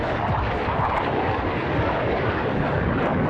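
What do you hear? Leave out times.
Jet engine noise from a Blue Angels F/A-18 jet flying a pass.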